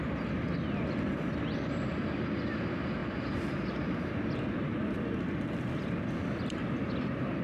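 Steady outdoor background noise, an even hum with no distinct events, with one brief sharp tick about six and a half seconds in.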